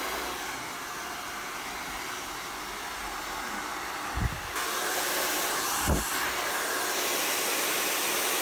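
Handheld hair dryer blowing steadily while hair is being blow-dried. About four and a half seconds in its sound turns brighter, and two dull bumps come in the middle.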